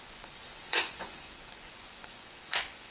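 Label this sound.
mixing bowl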